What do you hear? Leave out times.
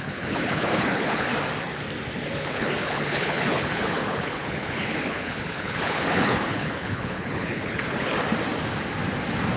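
Small waves breaking and washing up over a sandy shore.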